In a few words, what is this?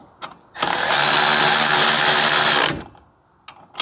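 power tool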